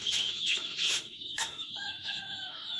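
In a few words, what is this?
chicks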